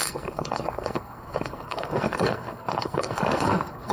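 Plastic sacks and paper dog-food bags rustling and crinkling as hands rummage through them. A loud rustle comes right at the start, followed by irregular crackles and soft knocks.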